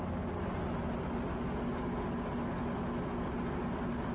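MARC commuter train's diesel locomotive running steadily: a loud, even engine hum with held low tones.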